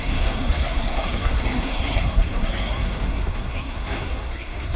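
Container freight train's last wagons rolling past on the rails, a steady low rumble and rattle of wheels as the end of the train goes by and moves away.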